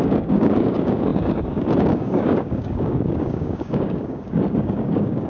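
Wind buffeting the microphone: a loud, gusty rush without pitch that rises and falls, with a brief dip a little before the end.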